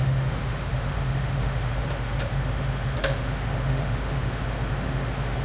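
A quarter-inch hex driver turning bolts on a metal bracket, giving three light metallic clicks between about one and a half and three seconds in. A steady low hum runs underneath.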